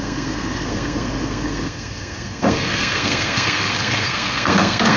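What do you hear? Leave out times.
Kitchen cooking sounds.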